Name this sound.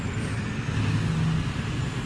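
vehicle engine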